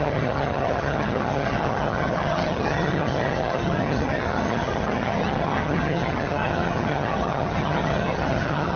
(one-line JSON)
{"title": "FINAL DA FEIRA LIVRE de Cruz das Almas, BA, Brasil - Final da Feira Livre de Cruz Das Almas- Frente ao Supermercado Central", "date": "2014-03-08 08:44:00", "description": "Captação feita com base da disciplina de Som da Docente Marina Mapurunga, professora da Universidade Federal do Recôncavo da Bahia, Campus Centro de Artes Humanidades e Letras. Curso Cinema & Audiovisual. CAPTAÇÃO FOI FEITA COM UM PCM DR 50, NO FIM DA FEIRA LIVRE MUNICIPAL EM CRUZ DAS ALMAS-BAHIA", "latitude": "-12.68", "longitude": "-39.10", "timezone": "America/Bahia"}